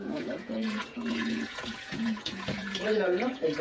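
Water pouring steadily from a rubber hose into a top-loading washing machine tub of soapy water, splashing and running into the pool, with voices in the background.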